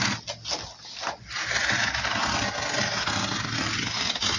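Thick leather being drawn through a hand-held adjustable lace cutter, the blade slicing off a 3.5 mm lace with a steady scraping. It comes in short breaks for the first second or so, then runs evenly and stops suddenly near the end.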